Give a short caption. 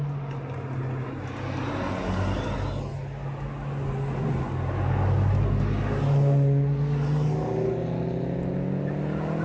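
Several cars driving hard through a curve one after another, their engines revving up and fading as each one passes. The pitch climbs steeply in a few strong pulls.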